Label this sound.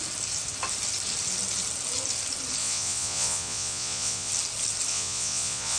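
frying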